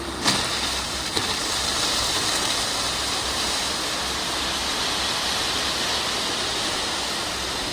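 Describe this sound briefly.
Steady rumbling rush of wind and water heard out on the lake.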